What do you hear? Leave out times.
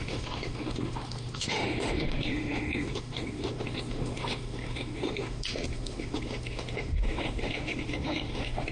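A man chewing a mouthful of burrito bowl (brisket, chicken, rice and lettuce) close to the microphone, with scattered wet mouth clicks and smacks.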